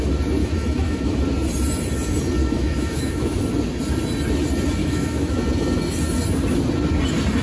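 Freight train of covered hopper cars rolling past at a grade crossing: a steady, loud rumble of steel wheels on rail, with brief high-pitched wheel squeals a couple of times.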